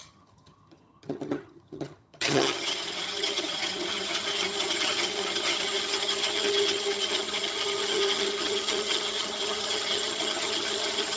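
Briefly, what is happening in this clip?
A Vitamin Bullet personal blender's cup clicks and clatters as it is handled and pressed onto the base.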